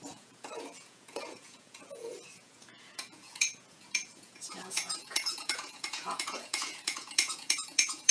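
A metal spoon clinking and scraping against the inside of a ceramic mug while stirring thick cake batter, sparse at first, then a fast run of clinks from about halfway through.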